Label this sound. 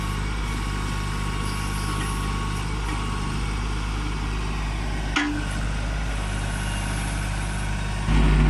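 tractor engine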